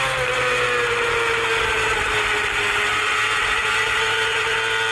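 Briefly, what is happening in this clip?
Superbike's engine at racing speed, heard from a camera mounted on the bike, its pitch climbing and falling slowly as the throttle is worked through the corners, with two sharp breaks in the note in the latter part as the rider shifts or rolls off.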